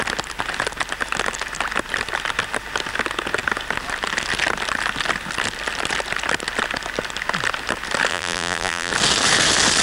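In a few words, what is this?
rain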